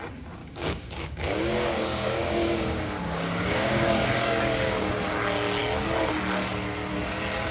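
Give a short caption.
Monster truck engine revving hard while the truck spins donuts in the dirt.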